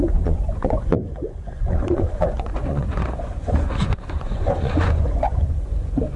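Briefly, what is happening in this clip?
Wind buffeting the microphone and sea water slapping the boat's hull: a heavy, steady low rumble with scattered short knocks.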